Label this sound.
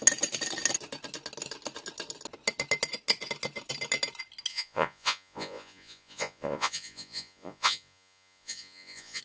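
teaspoon on glass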